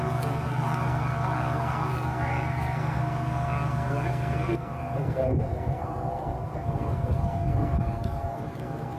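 Steady drone of several held pitches at once, the sound of bamboo kite flutes on kites flying in strong wind, with wind noise on top. There is a brief knock about five seconds in.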